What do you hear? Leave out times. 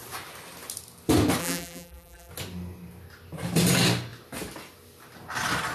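Cardboard packaging and parts being handled: four separate bursts of rustling and knocking.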